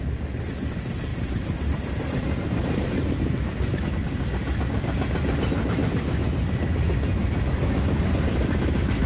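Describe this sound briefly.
A diesel train passing.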